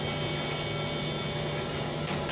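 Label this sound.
mains hum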